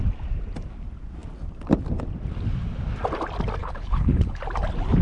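Wind buffeting the microphone while water laps and splashes against a kayak's hull, with a few sharp knocks, the loudest about two seconds in. The splashing is strongest near the middle of the stretch.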